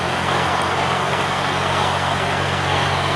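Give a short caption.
Cessna 152's four-cylinder Lycoming O-235 engine and propeller running steadily at low taxi power, a constant low drone with a broad hiss over it.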